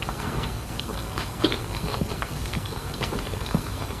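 Two people chewing mouthfuls of sushi roll close to the microphone: faint, irregular wet mouth clicks and smacks.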